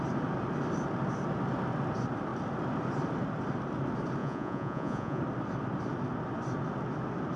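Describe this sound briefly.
A car driving on the highway, heard from inside the cabin: steady engine and tyre noise.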